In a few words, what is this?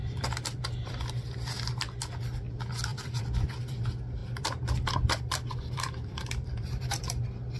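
paper bag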